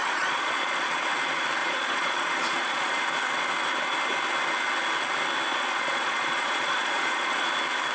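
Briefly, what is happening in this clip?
Small electric blender running steadily with a high whine as it purées canned cat food and water into a soup.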